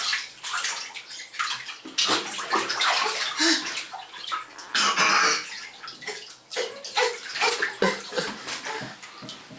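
A toddler splashing bathwater with his hands in a tub: irregular splashes and sloshes.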